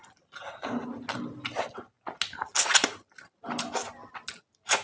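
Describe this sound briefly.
Wet mouth sounds of a person eating rice with fish head curry by hand: chewing and lip smacks in many short clicks and smacks, along with squelching as fingers knead the rice and gravy together on a metal plate.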